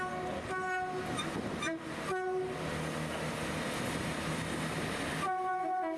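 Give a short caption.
British diesel trains sounding their two-tone horns in turn, with short high and low blasts spread through, over the steady noise of the trains running past.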